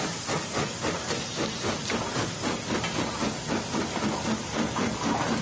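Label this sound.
steam locomotive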